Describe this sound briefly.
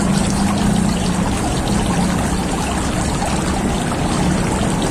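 Tiered garden fountain with shell-shaped basins: water trickling and splashing steadily down the tiers.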